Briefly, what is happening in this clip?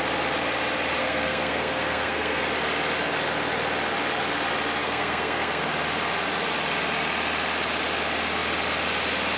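Farm tractor engine running steadily with an even, low hum, over a constant wash of outdoor noise.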